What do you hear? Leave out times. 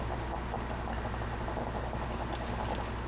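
Fine paintbrush working paint onto a canvas, making many small scratchy ticks, over the steady low hum of an electric fan.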